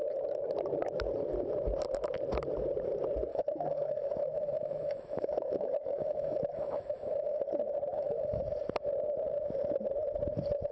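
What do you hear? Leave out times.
Muffled underwater sound picked up by a submerged camera: a steady drone with low rumbles and occasional knocks.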